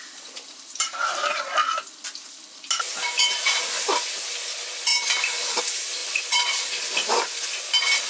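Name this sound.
cooking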